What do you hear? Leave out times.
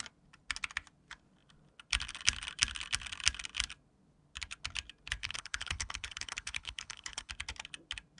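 Typing on a HyperX Alloy Origins 60 mechanical keyboard with linear HyperX Red switches in an aluminum frame: a fast, continuous run of keystroke clacks with a few short pauses, with little audible rattle or pinging from the stabilizers.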